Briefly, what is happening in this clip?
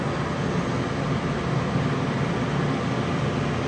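Steady whir of an electric fan running, with a low hum and a faint steady whine over it.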